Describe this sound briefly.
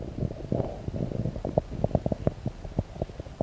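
River water heard through a submerged camera.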